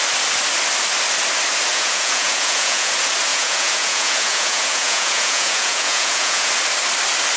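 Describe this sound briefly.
Steady rush of water in a mountain gorge, an even unbroken noise that holds at the same level throughout.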